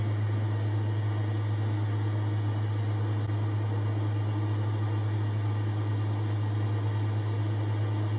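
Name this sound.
lathe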